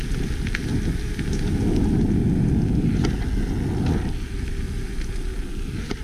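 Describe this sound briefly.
Wind rushing over the camera microphone as a Commencal Meta AM mountain bike rolls fast along a paved path, a steady low rumble with a handful of sharp clicks from the bike over bumps.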